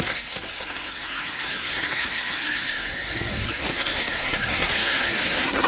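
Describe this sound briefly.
Electric motor and gears of a radio-controlled Hummer H2 model truck whining, rising and falling in pitch as it speeds up and slows, with a few sharp knocks.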